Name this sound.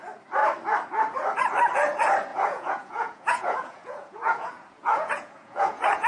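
dog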